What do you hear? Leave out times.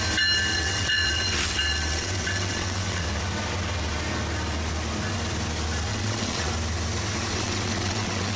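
Union Pacific GE diesel freight locomotives passing close by, with a heavy, steady engine rumble.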